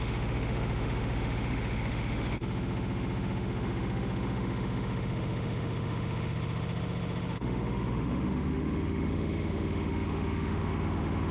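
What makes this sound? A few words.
diesel engine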